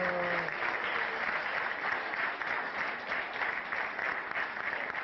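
Studio audience applauding steadily. In the first moment a man's drawn-out voice falls away.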